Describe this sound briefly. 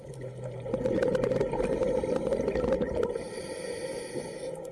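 A scuba diver breathing through a regulator underwater, heard through the camera housing: a long rush of exhaled bubbles.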